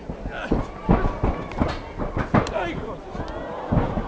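A series of sharp slaps and thuds from wrestlers grappling and striking in the ring, about half a dozen in the first three seconds, over crowd voices.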